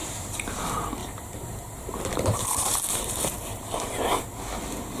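Flaky, buttery sausage roll pastry crackling and crunching as the roll is broken and eaten. The crackle comes in around the middle and again a little later, after a quiet start.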